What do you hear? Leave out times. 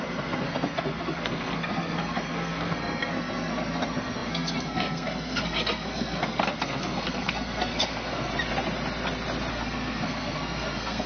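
Sumitomo SH210-5 excavator's diesel engine running steadily, a low hum with a few light ticks scattered over it.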